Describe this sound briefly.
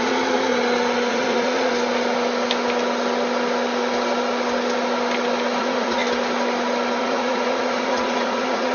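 Death Star hot-air popcorn maker running: its fan blows with a steady hum while kernels pop.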